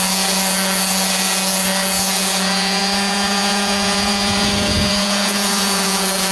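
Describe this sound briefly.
Electric sander running steadily on wooden furniture, a constant motor hum with a whirring overtone.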